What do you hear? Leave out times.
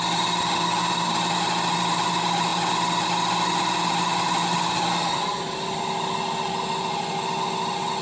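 Old Wang computer running: a steady machine hum and whir with several held tones.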